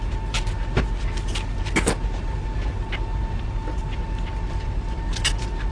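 Scattered clicks and rustles of sticky tape and a phone being handled against a wooden door, over a low steady hum with a faint high whine.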